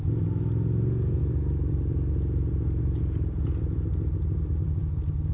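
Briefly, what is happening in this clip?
2006 Ducati Monster 620's air-cooled L-twin engine running at low revs through a slow ride, its note rising and falling gently with the throttle.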